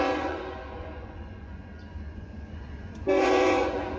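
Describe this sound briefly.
BNSF GE ES44C4 locomotive's K5HL five-chime air horn sounding for a grade crossing.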